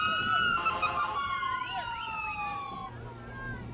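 Emergency vehicle siren wailing, its pitch slowly rising and then falling, stopping about three seconds in.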